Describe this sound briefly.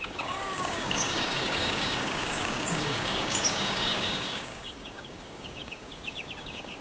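Small songbirds calling faintly, with repeated short runs of rapid harsh notes.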